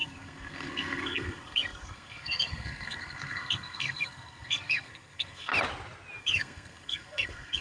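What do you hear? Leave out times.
Surrounding birds chirping and calling in many short notes.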